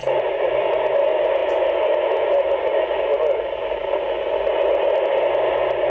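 Amateur radio receiver audio on the ISS FM repeater downlink: a steady, loud rush of radio hiss with no clear voice, only faint garbled signal in the noise.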